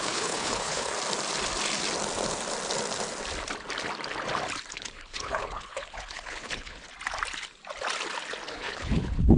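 Garden hose spray nozzle hissing steadily as it sprays water onto a wet canvas tarp in a plastic tub, stopping about three and a half seconds in. Then irregular water sloshing as the soaked canvas is worked by hand in the tub, with a louder low rumble near the end.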